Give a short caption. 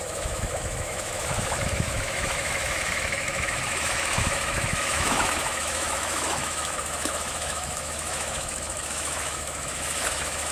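A small boat's outboard motor running steadily.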